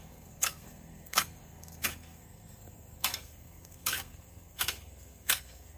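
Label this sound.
tool strikes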